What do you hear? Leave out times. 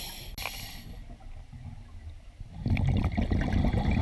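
Scuba diver breathing through a regulator underwater.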